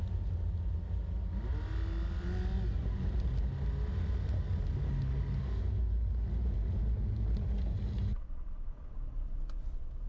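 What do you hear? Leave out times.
A GWM vehicle driving: a steady low rumble of engine and road noise.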